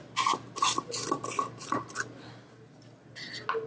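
A quick run of faint clicks and light rustles from small objects being handled close to the microphone, then a short lull and a single click near the end.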